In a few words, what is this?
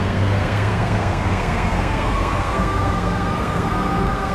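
traffic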